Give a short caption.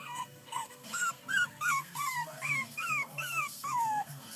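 Chihuahua puppy whimpering.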